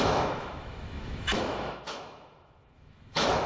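Ruger LCR revolver firing .38 Special +P rounds: four sharp gunshots at uneven intervals of roughly half a second to a second and a half, each trailing off in the echo of the enclosed indoor range.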